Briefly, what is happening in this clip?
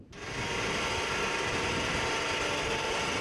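Steady mechanical running noise from a machine.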